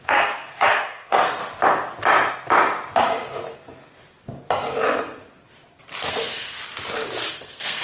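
Kitchen knife chopping boiled green beans on a wooden cutting board: about seven sharp knocks at roughly two a second, then one more after a pause. A quieter, longer noise follows near the end.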